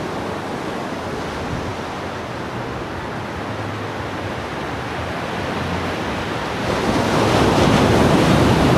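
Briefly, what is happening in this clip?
Sea surf on a sandy beach: waves breaking and washing up the shore.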